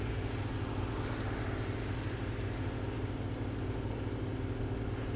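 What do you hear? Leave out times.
Pressure washer running steadily: a constant drone of several steady tones under an even hiss.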